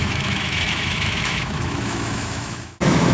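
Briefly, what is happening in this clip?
Engine of a small rice-hauling cart running steadily.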